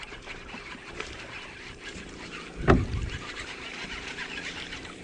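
Baitcasting reel being cranked to bring in a hooked bass, a steady grainy whirr. About two and a half seconds in, a person gives one loud cry that falls in pitch, and a shorter one comes near the end.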